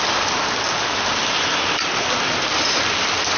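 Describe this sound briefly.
Steady rain falling, heard from under a roof, a constant even hiss.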